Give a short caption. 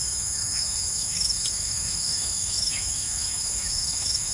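A steady, high-pitched chorus of insects.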